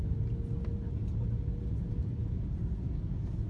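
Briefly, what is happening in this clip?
Jet airliner cabin noise during the descent to land: a steady low rumble of engines and airflow heard from a window seat.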